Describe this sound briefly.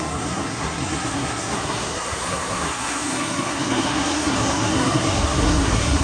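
Carrier heat pump outdoor unit running.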